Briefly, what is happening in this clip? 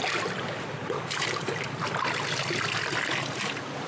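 Shallow seawater in a rock pool splashing and trickling irregularly as hands scoop and rinse in it.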